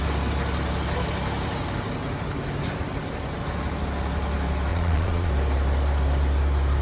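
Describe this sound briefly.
Heavy diesel truck engine idling, a steady low hum.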